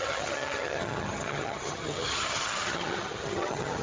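Ice hockey rink sound: indistinct voices from players and spectators in the hall, with two dull thuds, about a second in and near the end, and a brief high scraping hiss in the middle.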